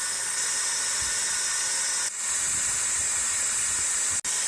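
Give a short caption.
Power tool running steadily with a high hiss.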